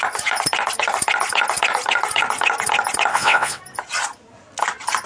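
Jalebi batter beaten by hand in a steel bowl: quick wet slapping strokes, about five or six a second, with a short break about four seconds in before the beating starts again.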